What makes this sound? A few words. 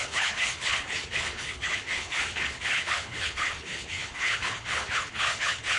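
tire brush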